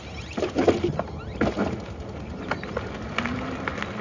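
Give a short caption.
Juiced HyperScrambler 2 e-bike rattling and clicking over rough, muddy trail.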